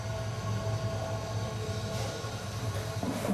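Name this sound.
drone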